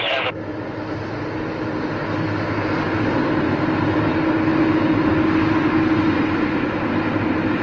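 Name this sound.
jet engine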